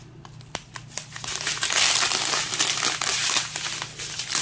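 Plastic zip-lock bags of diamond painting drills crinkling and rustling as they are handled. It is fairly quiet for about the first second, with a few clicks, then turns into a steady run of crinkling.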